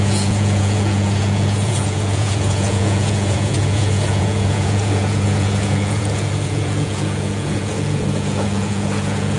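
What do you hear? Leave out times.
Pancake forming machine running, its electric drive giving a steady low hum.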